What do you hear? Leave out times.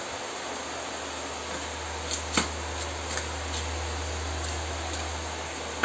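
A low steady hum, a little stronger mid-way, with a few light clicks and knocks.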